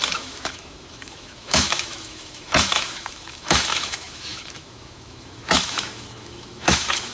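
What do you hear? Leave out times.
Metal head of a FiveJoy survival shovel chopping into a log.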